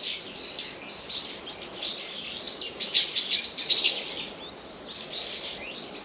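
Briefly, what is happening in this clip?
Small birds chirping: a dense, almost unbroken stream of short, high, quick chirps.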